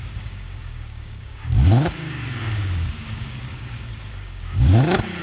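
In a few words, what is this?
car exhaust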